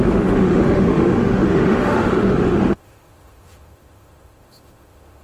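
Steady engine and road noise of a car driving, heard from inside the cabin. It cuts off suddenly about three seconds in, leaving only a faint hiss.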